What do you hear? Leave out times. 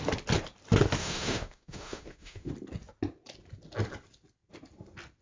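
Packaging being torn open and handled: irregular crinkling, rustling and ripping of a cardboard box, packing tape and plastic wrap, in uneven bursts with short pauses.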